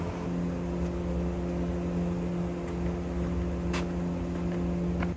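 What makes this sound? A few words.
fan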